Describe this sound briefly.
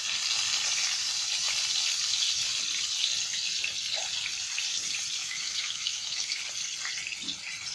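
Climbing perch sizzling in hot oil in a frying pan: a steady, crackling hiss from the fish, fried through.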